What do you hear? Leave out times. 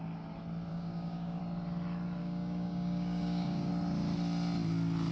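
Several motorcycles lapping a race circuit, their engine notes overlapping and rising and falling in pitch as the riders shift, brake and accelerate through a corner and pass by.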